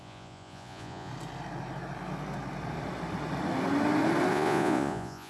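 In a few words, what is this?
SUV engine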